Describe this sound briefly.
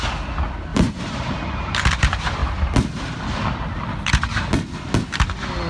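Fireworks display.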